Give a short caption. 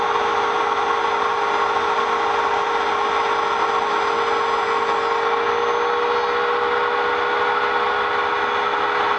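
A trim router spindle on an MPCNC Primo CNC machine runs with a steady whine as a 1/8-inch single-flute end mill cuts a 4 mm-deep pass through plywood at a slow feed.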